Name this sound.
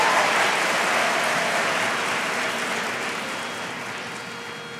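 applause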